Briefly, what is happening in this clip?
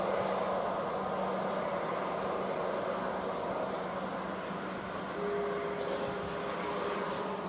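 V36 vintage diesel-hydraulic shunting locomotive running and passing with a train of old passenger coaches, its steady engine drone together with the rolling of the wheels.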